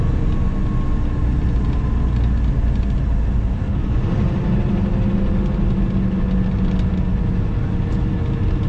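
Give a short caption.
Semi-truck diesel engine and road noise heard inside the cab while driving: a steady low rumble.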